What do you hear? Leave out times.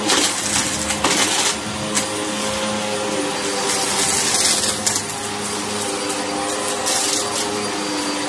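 Upright bagless vacuum cleaner running steadily on carpet, its motor holding a constant pitch. Several short clicks and rattles cut through as grit and small debris are sucked up.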